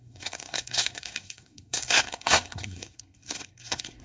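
A foil trading-card pack wrapper being torn open and crinkled by hand, in several short bursts.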